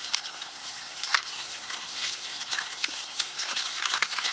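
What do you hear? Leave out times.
A stream of water from a hose pipe pouring into a steel basin, with repeated splashing and sloshing as hands rinse leafy vegetables in the water.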